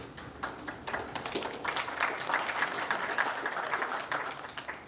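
Audience applauding, a dense patter of many hands clapping that builds about a second in and dies away near the end.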